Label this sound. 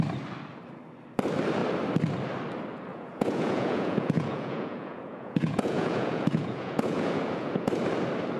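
fireworks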